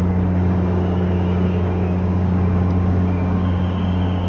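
Steady low mechanical drone of large machinery running, with faint thin high tones above it.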